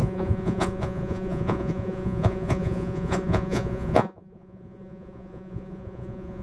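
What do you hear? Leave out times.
Cordless electric screwdriver with a nut-driver bit running steadily as it backs out the screws on a Dometic toilet's water valve, a motor hum with light irregular clicking.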